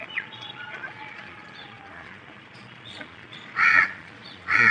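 Two loud, harsh, caw-like bird calls in the second half, over faint chirps and short whistles of small birds.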